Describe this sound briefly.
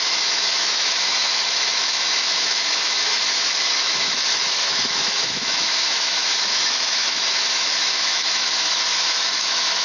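The three-cylinder diesel engine of a 1987 Ford LGT14D garden tractor idling steadily, freshly started cold after months of sitting.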